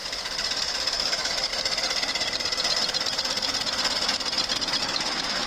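Miniature ride-on steam locomotive running past, its exhaust chuffing in a rapid, steady beat over a hiss of steam, a little louder around the middle as it comes closest.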